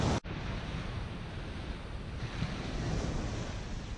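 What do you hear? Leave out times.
Small waves breaking and washing up a sandy beach, with wind rumbling on the microphone.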